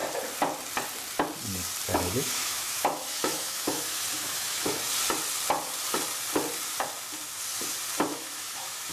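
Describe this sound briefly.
Onions, shallots and a ground shallot-fennel paste sizzling in hot oil in a pan.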